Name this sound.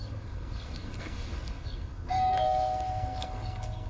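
doorbell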